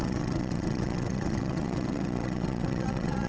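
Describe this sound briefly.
Mini bike's small engine running steadily under way, its pitch and loudness holding even throughout.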